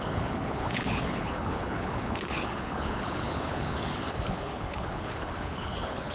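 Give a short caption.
Camera shutter clicks, about a dozen single sharp clicks at irregular intervals, over faint high peeping from eastern spot-billed duck ducklings.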